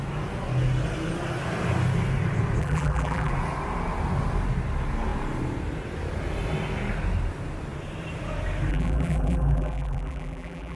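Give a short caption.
Street traffic passing close by: jeepney, minibus and motorcycle engines running, the rumble swelling and fading as each vehicle goes past.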